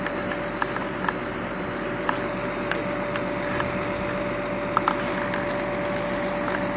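Truck-mounted crane running steadily while lifting a house section: an even engine hum with a constant whine through it. Scattered light clicks and knocks come and go, two close together a little past halfway.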